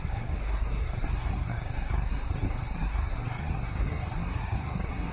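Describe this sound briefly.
Quadcopter drone's electric motors and propellers whining, the pitch wavering and dipping sharply several times as the throttle changes, over a steady low rumble.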